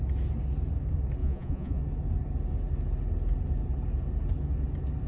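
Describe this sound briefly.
Steady low rumble of a car's engine and tyres heard from inside the cabin while the car is driven.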